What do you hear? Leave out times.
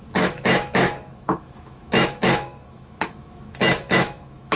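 Hammer taps on a tool fitted over a bearing, driving it down into an RC transmission case: sharp taps in quick runs of three to five, with short pauses between the runs, as the bearing is eased in until it seats flush.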